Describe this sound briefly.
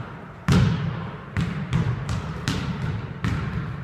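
Basketball being dribbled on a hardwood gym floor: irregular bouncing thuds, each ringing on in the echo of a large hall.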